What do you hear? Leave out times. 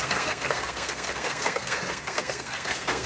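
Twin-shaft shredder's toothed rotors crushing and tearing a metal chair frame: dense, continuous grinding with constant cracking and snapping over a steady low hum from the machine.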